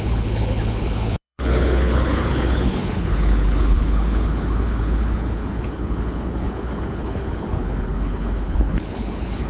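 City street traffic: a steady low engine rumble and road noise from vehicles driving past, with two brief dropouts to silence.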